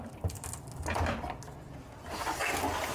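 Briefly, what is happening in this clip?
Handling noise as small TV speakers and their wiring are pulled out of a plastic TV back cover.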